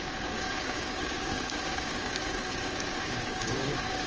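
Steady background hiss with a faint steady hum, and a few faint ticks.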